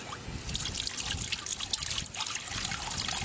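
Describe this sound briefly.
Water running in a Campania FT76 Passaros garden fountain, trickling and splashing steadily into its basin.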